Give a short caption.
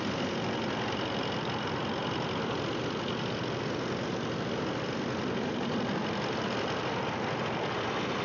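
Ford 4000 tractor engine running steadily under load while pulling a plough, with other tractor engines working across the field.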